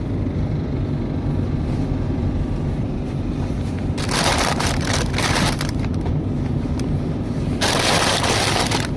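Paper bag crinkling in a few bursts as bread rolls are packed into it by hand, loudest about two-thirds of the way through, over a steady low hum.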